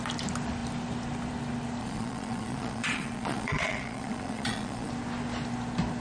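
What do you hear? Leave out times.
Canned whole peeled tomatoes and their juice sliding out of the can into a saucepan of simmering red wine, with several wet plops and splashes.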